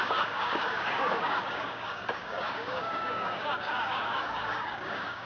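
Live audience laughing: a steady wash of many voices that eases off near the end.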